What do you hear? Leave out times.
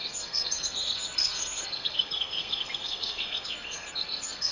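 Birds chirping and twittering.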